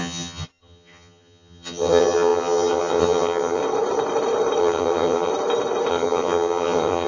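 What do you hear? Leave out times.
Table-top wet grinder running empty, its stainless drum turning against the stone rollers.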